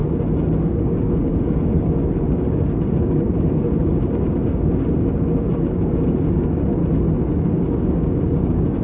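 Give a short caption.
Steady cabin drone of an Airbus A320-family jet airliner in flight: engine and airflow noise heard inside the passenger cabin, a low rushing noise with a steady hum in it.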